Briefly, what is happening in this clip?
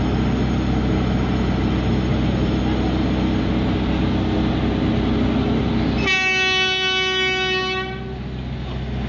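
Two train whistle blasts exchanged between the SL-25 Shay geared steam locomotive and a Puyuma express train's horn.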